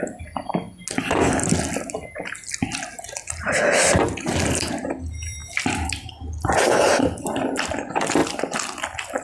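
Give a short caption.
Close-miked eating sounds.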